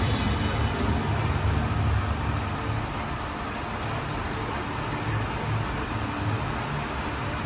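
Studio tour tram running steadily, a low rumble from its wheels and drive with an even noise over it.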